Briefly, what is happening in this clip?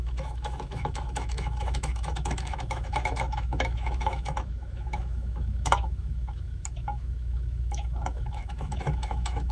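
A screwdriver working a small screw out of a metal clock case: faint irregular clicks and scrapes.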